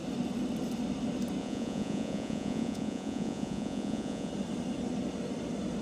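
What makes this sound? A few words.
fan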